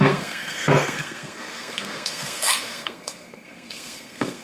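A few sharp knocks and clicks of things being handled, loudest near the start and about a second in, with a short rising squeak about halfway through.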